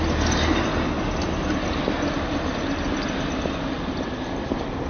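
Steady low rumble and road noise of a moving vehicle, with a few faint clicks.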